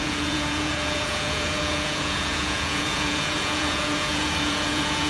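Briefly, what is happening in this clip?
Yow Cherng four-head CNC mortising machine running, its spindles cutting mortises in curved wooden chair parts: a steady pitched tone over a loud, even hissing rush of cutting and dust extraction.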